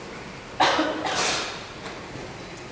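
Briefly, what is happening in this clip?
Karate uniforms (gi) snapping sharply as three karateka strike in unison.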